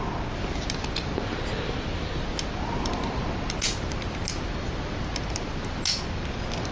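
Small hard-plastic clicks and ticks from a Micro Galaxy Squadron X-Wing toy being handled as its landing gear is worked. Two sharp snaps stand out, about four and a half and nearly six seconds in, with a lighter click between them and another near the end.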